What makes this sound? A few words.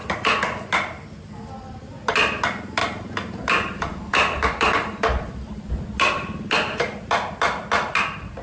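striking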